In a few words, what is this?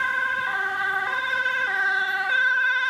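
ambulance siren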